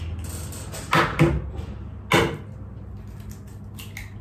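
Sharp knocks against a mixing bowl as eggs are cracked in: two close together about a second in, a third about a second later, then a few light clicks near the end, over a steady low hum.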